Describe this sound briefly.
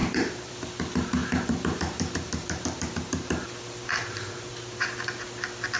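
Wooden mallet tapping a carving gouge into a plywood woodcut block in quick light strikes.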